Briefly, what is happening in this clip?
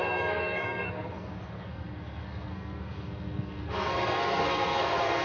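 Air horn of an Amtrak EMD F59PH diesel locomotive sounding for the grade crossing as the train approaches.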